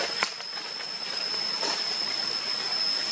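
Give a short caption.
Steady outdoor background: an even hiss under one constant high-pitched whine.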